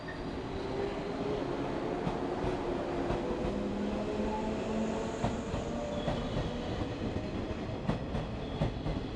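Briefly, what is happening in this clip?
A JR 113 series electric train pulling out of a station platform. Its motor whine rises steadily in pitch as it gathers speed, and its wheels make repeated clacks over the rail joints as the cars pass close by.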